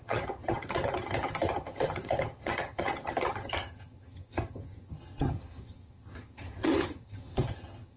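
A screwdriver backing screws out of a sewing machine's plastic housing: dense small clicks for about four seconds, then scattered clicks with one sharper knock about seven seconds in.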